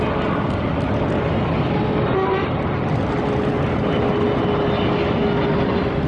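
Steady roar of jet engines from a Boeing 747-400 on final approach, mixed with street traffic noise, with a short vehicle horn toot about two and a half seconds in.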